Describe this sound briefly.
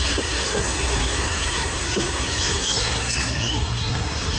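Birds chirping in outdoor ambience, with a few faint clicks and taps.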